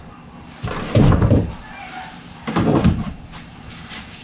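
Two bursts of knocking and clattering, the loudest about a second in and another near three seconds, followed by a few lighter ticks.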